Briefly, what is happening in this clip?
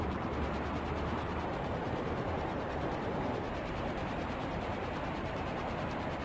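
Steady rushing of a fast, boulder-strewn mountain creek running white over the rocks.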